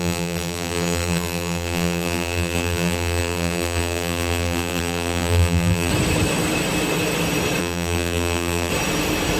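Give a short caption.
Automatic bottle capping and labeling line running: a steady mechanical hum of conveyors and machine drives with several steady tones, one faint and high-pitched.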